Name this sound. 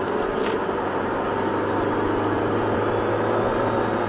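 car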